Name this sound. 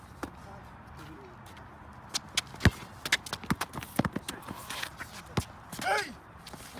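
basketball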